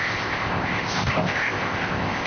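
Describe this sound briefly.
Steady rumble of a truck engine running, with wind buffeting the microphone and shovels working gravel on the truck bed.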